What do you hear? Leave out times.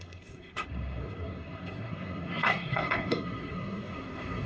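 Metal clinks and knocks from handling the opened Suzuki Multicab transmission case and its shafts.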